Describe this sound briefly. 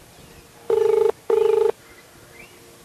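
Phone ringback tone playing from a smartphone's loudspeaker.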